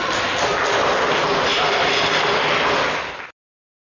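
Spectators applauding in an indoor court after a point, mixed with voices, cutting off suddenly near the end.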